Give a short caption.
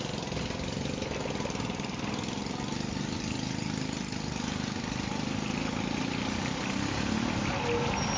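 Busy street noise dominated by engines running steadily.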